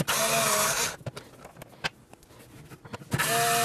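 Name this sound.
power drill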